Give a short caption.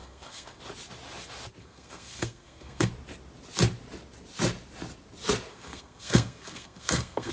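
Slime being squeezed, pressed and stretched by hand, giving sticky pops, snaps and crackles.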